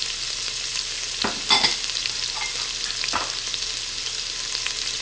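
Diced chicken breast frying in hot oil in an Instant Pot's stainless inner pot on the sauté setting: a steady sizzle with fine crackling, and a few brief louder clicks about one and a half seconds in.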